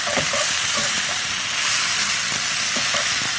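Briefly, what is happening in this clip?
Spinach and onions sizzling in an oiled frying pan while being stirred, with faint scattered knocks from the stirring utensil. The spinach is wilting and giving up its water.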